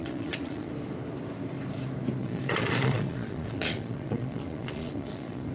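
Idling traffic heard from inside a car cabin: a steady low engine hum, with a couple of sharp knocks about two and a half seconds in and a lighter one a second later.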